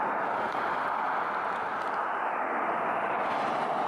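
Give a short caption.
Road traffic going by.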